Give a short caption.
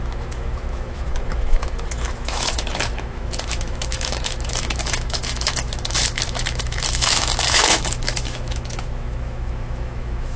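Foil trading-card pack wrapper being torn open and crinkled by hand, in several short bursts of tearing and crumpling.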